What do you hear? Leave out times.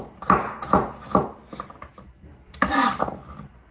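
Chef's knife chopping garlic cloves on a plastic cutting board.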